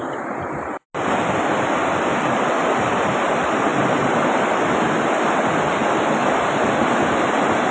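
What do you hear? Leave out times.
River rapids rushing over boulders.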